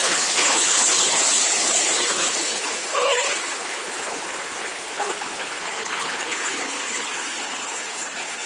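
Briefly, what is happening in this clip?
Steady street traffic noise.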